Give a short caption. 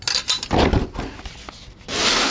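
Cardboard box and packing being handled while unboxing: irregular rustling and crinkling of cardboard and wrapping, with several knocks and thuds as parts are lifted out and set down.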